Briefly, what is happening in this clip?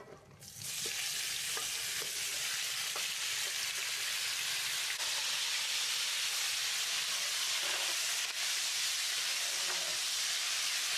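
Marinated chicken pieces dropped into hot oil in a large iron pan.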